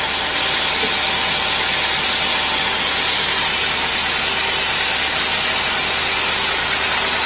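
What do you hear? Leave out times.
Band sawmill running steadily, its band blade sawing lengthwise through a teak log, with the drone of the mill's drive.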